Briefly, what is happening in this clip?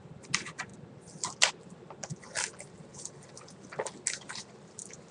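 Plastic Blu-ray case being handled and opened.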